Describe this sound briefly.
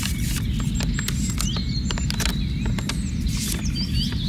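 Outdoor ambience of songbirds chirping and singing over a steady low rumble.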